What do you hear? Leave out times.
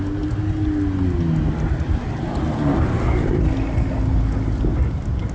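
A car driving past.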